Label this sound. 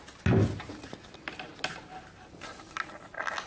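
picture wire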